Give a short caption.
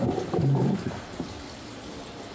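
Kitchen clatter.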